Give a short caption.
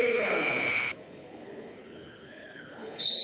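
Spectators shouting as a wrestler drives in for a takedown.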